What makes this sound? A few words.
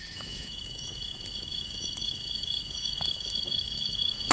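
vehicle engine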